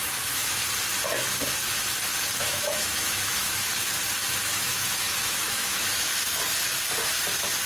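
Chopped onion, tomato, sweet corn and zucchini pulp frying in oil in a non-stick pan, a steady sizzle. It grows a little louder near the end as the vegetables are stirred.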